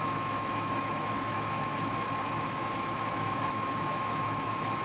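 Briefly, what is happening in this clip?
Ward 3A capstan lathe running as its turret-held twist drill bores a deep hole for a bush under flowing coolant.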